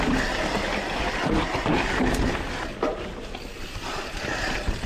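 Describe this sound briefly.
YT Capra Core 3 MX mountain bike descending a rough trail: knobby tyres rolling over dirt and rock with a steady rumble, broken by irregular knocks and rattles from the bike.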